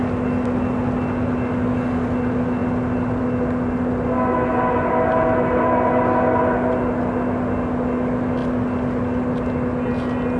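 Union Pacific freight train's diesel locomotive approaching with a steady rumble, its air horn sounding about halfway through and again near the end.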